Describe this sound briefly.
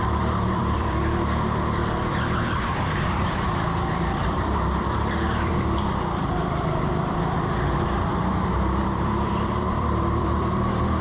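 Indoor rental go-kart lapping at speed, heard on board: its motor's pitch rises and falls through the corners over a constant rumble, with tyres skidding on the smooth floor.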